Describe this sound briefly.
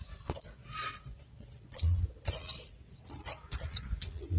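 Sogon (sogok ontong) sunbird singing: rapid high-pitched trills in long bursts.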